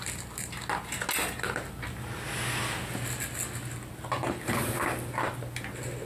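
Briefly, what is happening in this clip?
Poodle eating dry kibble from a plastic slow-feeder bowl.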